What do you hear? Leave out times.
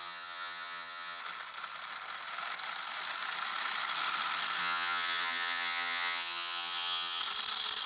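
Homemade mini radial engine of five small DC motors running with a buzzing, rattling whir.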